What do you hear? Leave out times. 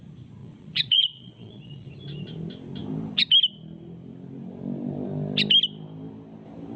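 Sooty-headed bulbul (kutilang) calling.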